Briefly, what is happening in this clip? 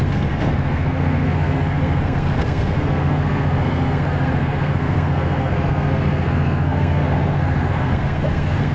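Scania L94UB bus's rear-mounted diesel engine working hard at motorway speed, heard from inside the saloon as a steady low drone with road and tyre noise: the "motorway thrash" of a service bus held near full power on the motorway.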